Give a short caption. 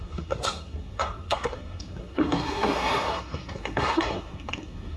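Hands handling and setting down objects: scattered clicks and light knocks.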